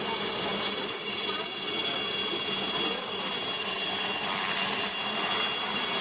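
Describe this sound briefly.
HAL Chetak helicopter in low flight: its single turboshaft engine gives a steady, loud high-pitched whine over the rush of the rotor.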